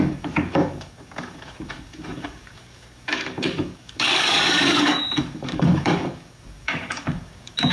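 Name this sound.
cordless screwdriver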